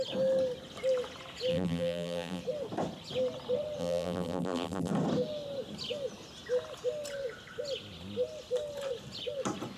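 A bird calling in a fast run of short, repeated, slightly arched notes, with scattered knocks and thuds; the loudest thud comes about halfway through.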